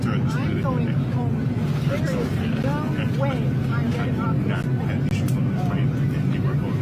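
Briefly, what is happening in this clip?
Steady low drone of an airliner cabin, with the indistinct voices of a flight attendant and passengers arguing over it.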